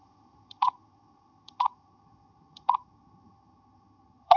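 KSUN UV-K5-type handheld radio giving four short beeps about a second apart as its keys are pressed. Near the end its alarm breaks in, a loud siren of quick rising sweeps, an alarm tone the radio also transmits.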